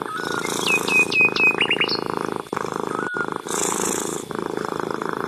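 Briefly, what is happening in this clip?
Domestic cat purring loudly and steadily.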